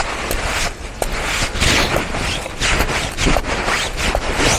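Terava Jääkäripuukko knife blade being stroked on the leather hone, treated with honing compound, on the back of its sheath: a few short scraping strokes among light clicks and handling noise.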